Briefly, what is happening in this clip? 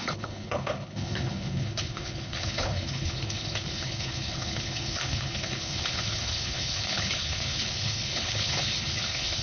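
Diced Spam and kimchi sizzling in a frying pan as a wooden spatula stirs and scrapes them, with scattered clicks of the spatula against the pan.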